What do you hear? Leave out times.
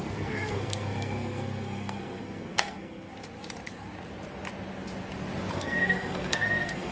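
A 6603-model cordless drill being test-run: its motor hums in uneven spells, the speed rising and falling with the trigger, with a few sharp clicks.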